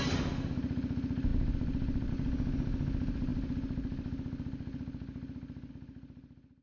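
Motorcycle engine running with a steady low throb, fading out over the last few seconds.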